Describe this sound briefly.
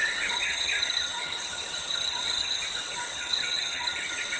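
Natural wildlife ambience: a chorus of chattering bird calls over a steady, high-pitched insect drone, with a short note repeating at an even pace.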